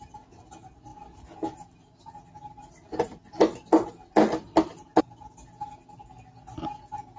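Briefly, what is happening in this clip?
Scattered light knocks and clicks of a plastic milk jug and a plastic sippy cup being handled on a tabletop.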